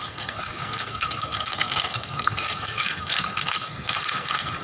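Seasoning granules shaken from a small plastic sachet onto a plate of spices, the sachet crinkling as the grains fall in quick, irregular light ticks.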